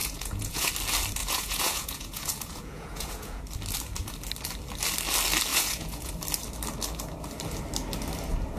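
Clear plastic bags around foam cake-roll squishy toys crinkling irregularly as hands pick them up and arrange them.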